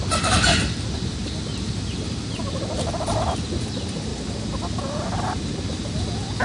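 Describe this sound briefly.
Gamefowl chickens clucking faintly: a few short, scattered calls over a steady low background rumble.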